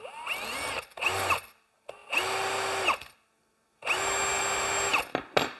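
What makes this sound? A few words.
drill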